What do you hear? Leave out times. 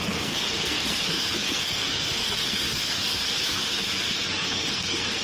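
A compact Caterpillar excavator working under a steady high-pitched hiss.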